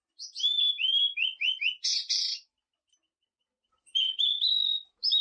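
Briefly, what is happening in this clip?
A songbird known in Indonesia as selendang biru singing two phrases. The first is a quick run of about five short downslurred whistles ending in a harsh, rasping note.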